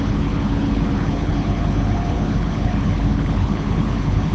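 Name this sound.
crane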